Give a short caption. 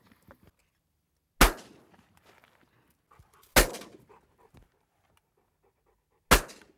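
Shotgun blasts at passing doves: about ten shots at irregular intervals, some close together, a few with a long echoing tail.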